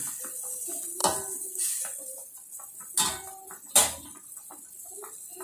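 Metal slotted spatula clanking against an enamelled wok, four sharp knocks, the last and loudest about three and a half seconds in, with small faint ticks between them.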